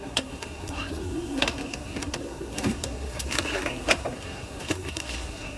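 A metal ammo can being unlatched and opened by hand: a few scattered clicks and knocks from the latch and lid as it is handled. A faint steady hum sits underneath most of it.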